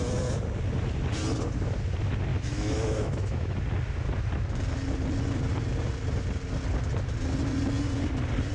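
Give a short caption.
Dirt bike engine under way, its pitch climbing again and again as it revs up through the gears.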